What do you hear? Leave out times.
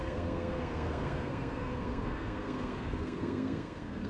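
Yamaha YZ250 two-stroke dirt bike engine heard from the rider's seat while riding. Its pitch rises and falls over and over with the throttle.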